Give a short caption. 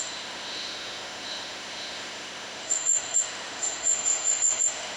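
Very high, thin call notes of a kinglet (Regulus): a few spaced notes.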